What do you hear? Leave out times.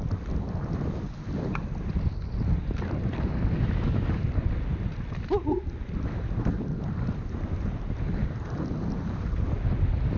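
Wind noise buffeting the microphone of a skier's camera during a downhill run through deep powder, with the hiss of skis through the snow and scattered light clicks from skis and poles.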